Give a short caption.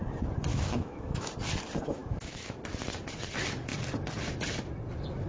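Stick (arc) welding on steel tubing.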